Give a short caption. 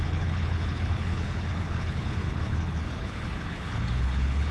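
Heavy dump truck's diesel engine running steadily as it tips its bed to dump a load of dirt and rock.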